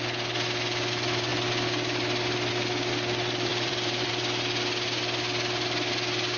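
A Genie screw-drive garage door opener running as it raises the door: a ridiculously loud, steady mechanical drone at one constant pitch with a hiss over it. It cuts off shortly before the end as the door stops.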